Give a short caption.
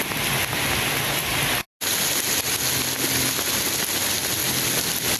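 Heavy tropical rain pouring onto lake water, a dense steady hiss.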